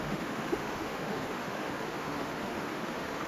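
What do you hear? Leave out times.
Shallow stream running over stones in a riffle: a steady rush of water.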